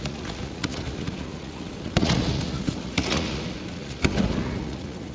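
Bodies hitting tatami mats as attackers are thrown and take breakfalls: several heavy thuds and slaps, the loudest about two, three and four seconds in, each trailing off in a large hall.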